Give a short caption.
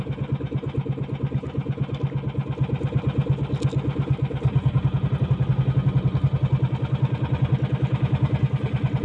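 Engine of a small outrigger boat (bangka) running steadily with a fast, even pulse.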